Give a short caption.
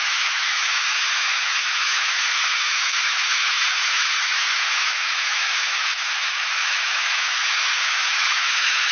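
Steady rushing hiss of a flowing river, even throughout, with a few faint light ticks now and then.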